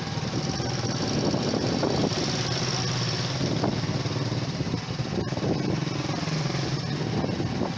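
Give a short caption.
Small motorcycle engine running steadily as the bike rides along, heard from on board.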